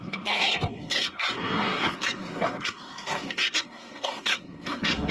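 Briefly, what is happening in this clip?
Scraping and rustling with a run of sharp, irregular snaps and clicks, from hand work clearing an overgrown garden.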